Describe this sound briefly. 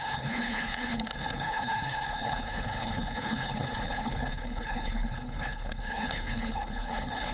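Off-road race buggy's engine running hard and steady at speed, heard from a camera mounted on the buggy, with a few short knocks from the rough dirt track.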